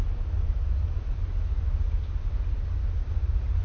audresseles, meeresufer bei ebbe, vorbeifahrt fähre
morgens am meeresufer bei ebbe, möwen im aufflug, die dröhnende resonanz der vorbeifahrt der stündlich verkehrenden speed fähre
fieldrecordings international:
social ambiences, topographic fieldrecordings